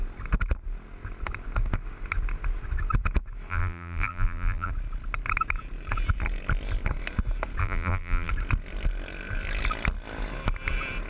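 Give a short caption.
Dirt bike engine running under throttle while riding across sand, heard through a helmet-mounted camera: heavy low wind rumble on the microphone with frequent knocks and thumps from the ride.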